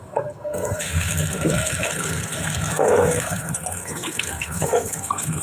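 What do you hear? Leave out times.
Kitchen tap running onto cauliflower florets and potato pieces in a plastic colander in a steel sink, rinsing them.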